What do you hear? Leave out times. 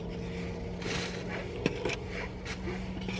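Cardboard box and paper insert scraping and rustling as they are handled.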